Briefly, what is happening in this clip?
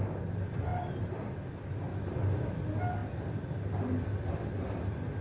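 Passenger train running, heard from inside the carriage: a steady rumble of wheels on the rails, with a few brief squeaks and faint knocks.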